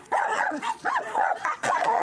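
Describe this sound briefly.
Dog barking in a rapid run of short, loud barks.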